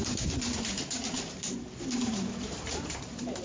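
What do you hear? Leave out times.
King and French Mondain pigeons cooing over and over, several birds overlapping in short low-pitched coos.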